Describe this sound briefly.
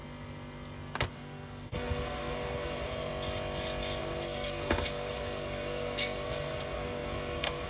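Actron Air package unit running.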